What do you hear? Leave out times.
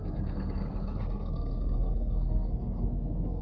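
Steady road and engine noise heard from inside a moving car's cabin: a low, even rumble.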